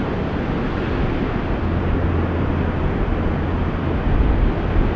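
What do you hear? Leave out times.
Heavy ocean surf breaking, a continuous rush of whitewater, with a low rumble of wind on the microphone.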